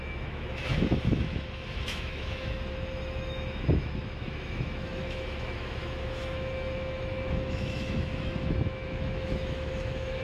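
Container crane's boom hoist machinery running as the boom is lowered: a steady rumble with a constant whine, and a few knocks about a second, two seconds and four seconds in.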